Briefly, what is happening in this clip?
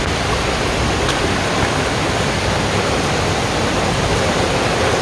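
Creek water running over rocks: a steady, even rushing hiss.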